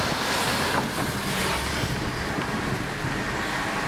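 Steady road noise heard from inside a moving car: a low rumble of tyres and engine with a little wind noise over it.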